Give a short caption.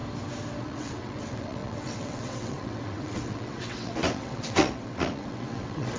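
Liquid sloshing and splashing in a large metal stockpot over a steady kitchen hum, with a few sharp clanks.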